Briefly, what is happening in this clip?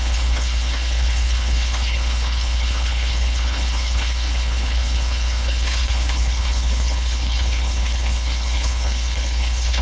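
Filefish pieces frying in oil in a nonstick pan, a faint sizzle muffled under a glass lid.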